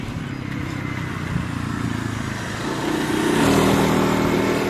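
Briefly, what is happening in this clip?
Two-stroke motorcycle engine being ridden to warm it up, running with an aftermarket exhaust.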